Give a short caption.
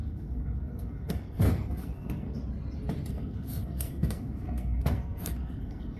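A wire pet cage clicking and rattling as a long-haired cat inside paws at the bars: a scattering of light sharp clicks.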